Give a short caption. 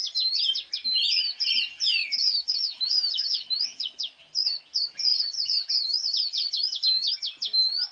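A dense chorus of small birds chirping and twittering: rapid high notes overlapping without a break, with a few longer whistled notes now and then.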